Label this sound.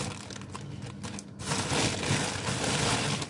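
plastic bag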